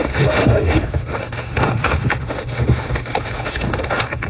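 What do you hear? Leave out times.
Close handling noise from hands working with a small die-cast toy car: a run of sharp clicks, taps and scrapes over a light rustle.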